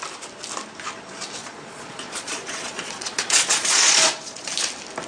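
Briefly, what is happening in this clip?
Eyeshadow palette packaging being handled and unwrapped: scattered clicks and rustles.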